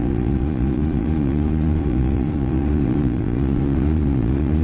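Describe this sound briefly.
Boeing 787-9's Rolls-Royce Trent 1000 turbofan engines at takeoff thrust, heard from inside the cabin during the takeoff roll and lift-off: a loud, steady drone over a low rumble.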